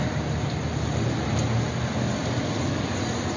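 Steady low rumble with no distinct events.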